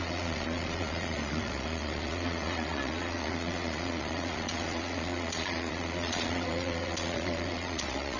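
Large tracked excavator's diesel engine running steadily with a low drone while it loads sand into a dump truck. From about halfway in, sharp ticks come roughly once a second.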